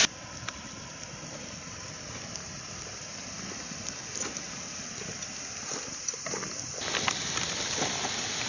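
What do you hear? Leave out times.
Stewed beef with onion and carrot sizzling loudly in a frying pan on a portable gas stove.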